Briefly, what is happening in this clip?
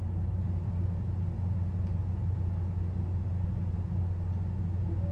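A steady low rumble.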